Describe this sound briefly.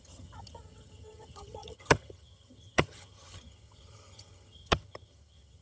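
A heavy blade chopping onto a wooden surface.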